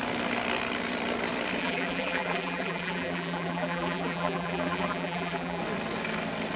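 Helicopter engine and rotor running steadily overhead, a constant hum with no break.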